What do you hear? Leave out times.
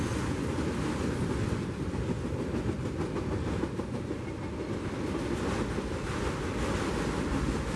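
Freight train of autorack cars rolling past: a steady rumble of steel wheels on the rails, with clicking and clanking as the wheels cross the rail joints. A few short, high-pitched wheel squeals.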